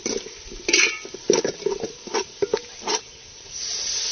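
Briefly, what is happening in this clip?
A metal ladle stirring snails in curry gravy in a large metal pot over a wood fire.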